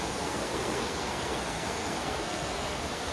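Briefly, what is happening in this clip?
Steady rushing of water from a narrow, fast-flowing river channel.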